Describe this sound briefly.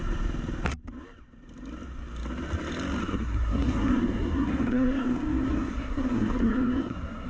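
Dirt bike engine running under changing throttle, its pitch rising and falling again and again as it revs up and backs off.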